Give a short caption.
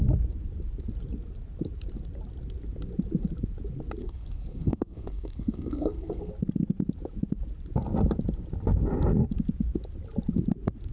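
Muffled, rumbling water noise picked up by a camera inside an underwater housing.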